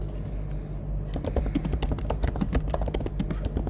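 Computer keyboard typing a terminal command: quick, irregular key clicks starting about a second in, fairly faint.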